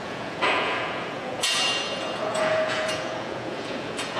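Metal gym equipment clanking: a handful of sharp knocks with a short metallic ring, from a steel handle and plate-loaded bar being handled, over steady gym room noise.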